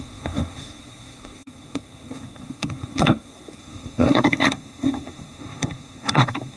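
Handling noise of a thin wooden strip being moved by hand against a wooden panel: two sharp knocks and a short scratchy rustle between them.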